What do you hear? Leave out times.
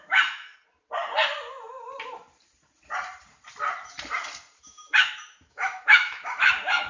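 Dog barking in repeated loud bursts, some short and some drawn out, with brief gaps between them.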